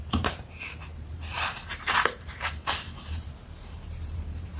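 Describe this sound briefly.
Scissors cutting through a thin EVA foam sheet: faint, irregular snips and scraping rustles of the foam.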